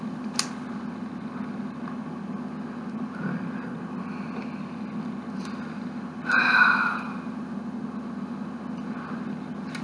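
A few sharp plastic clicks of Lego bricks being handled and pressed together, over a steady low hum. About two thirds of the way through there is a brief vocal sound from the builder.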